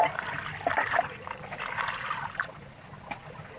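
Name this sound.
water splashing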